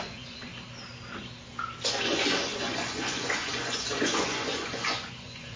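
Liquid iron poured from a plastic jug into a bucket of water: a steady pour that starts about one and a half seconds in and runs for about three seconds.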